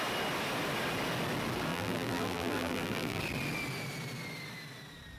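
Jet aircraft engine noise: a steady rushing sound with a faint whine that falls in pitch over the last couple of seconds as it fades.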